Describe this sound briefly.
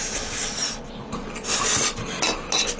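Close-up eating sounds: chopsticks and spoon clicking against a bowl.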